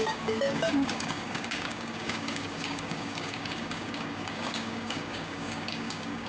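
Sheets of stiff A4 paper rustling and crinkling as they are folded and creased by hand, with scattered sharp crackles.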